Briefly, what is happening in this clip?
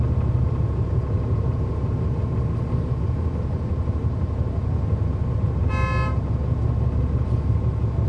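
Cummins ISL9 diesel engine of a 2009 NABI 40-SFW transit bus running steadily, heard from on board the bus.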